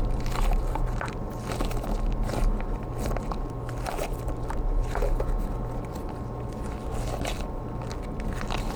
Sound effects > Natural elements and explosions
A taco squishie. Also useful for Liquid & Mud.